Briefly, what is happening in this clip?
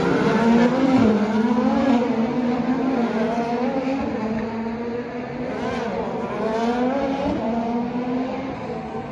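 IndyCar open-wheel race cars running past on a street circuit, their engines rising and falling in pitch several times as the cars accelerate, shift and brake.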